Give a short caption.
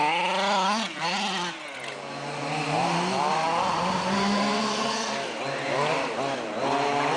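Small high-revving engine, chainsaw-like in tone, revving up and falling back over and over, with no steady idle between.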